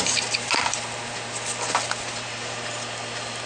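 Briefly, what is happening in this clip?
Scattered small clicks and short liquid squirts from a plastic syringe pushing dye into wet wool roving in a pot of hot water.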